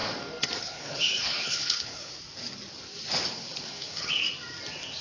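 Burning straw with a few sharp crackles, with short chirping bird calls in the background.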